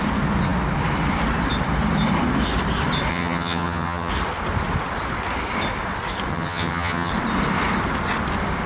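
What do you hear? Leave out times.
A river carrying drift ice and slush flows with a steady, even hiss. A run of short high-pitched chirps goes on over it throughout.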